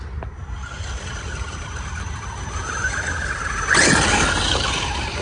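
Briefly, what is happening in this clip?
Electric radio-controlled scale truck driving over snow-covered grass and leaves.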